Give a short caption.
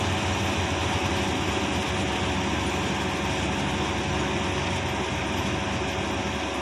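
Combine harvester running steadily while threshing wheat: a loud, constant engine and machinery drone with a steady whine, as straw and chaff pour out the back.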